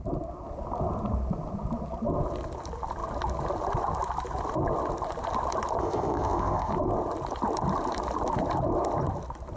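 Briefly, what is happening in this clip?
Muffled underwater sound picked up by a sealed action camera.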